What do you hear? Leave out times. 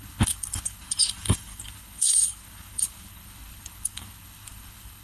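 Sharp, irregular clicks and taps of metal hex keys against a LOOK Keo Blade Carbon pedal's body as it is handled and worked on.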